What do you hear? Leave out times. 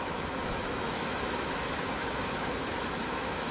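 Steady roar of a handheld gas torch flame heating the pinion yoke and nut of a Dana 25/27 front axle, to free a part that won't budge.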